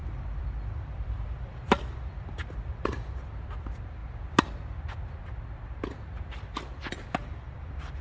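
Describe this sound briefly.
Tennis rally: sharp pops of the ball coming off rackets and the court.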